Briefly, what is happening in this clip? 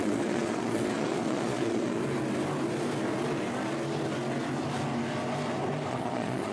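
A pack of dirt late model race cars with GM 604 crate V8 engines running at racing speed, a loud, steady drone of overlapping engine notes that rise and fall slightly as the cars lap.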